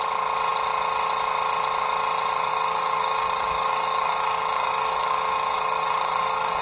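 A Bachmann Class 350 electric multiple unit model's DCC sound decoder, running a Legomanbiffo sound file, plays the stationary train's electrical hum through an ultra-flat bass-enhanced speaker. It is a steady, unchanging hum made of several fixed tones, the strongest mid-pitched.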